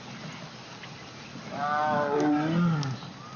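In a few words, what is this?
tiger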